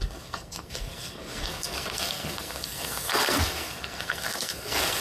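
Plastic laundry-product bag rustling as it is handled over a plastic tub, with scattered small clicks and a louder rustle and knock about three and a half seconds in.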